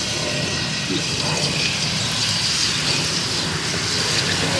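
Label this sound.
frying oil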